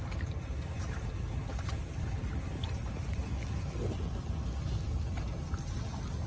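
Floodwater draining into a curbside storm-drain inlet just cleared of its leaf-and-debris clog, a steady low rushing rumble, with small splashes of shoes stepping in the shallow water.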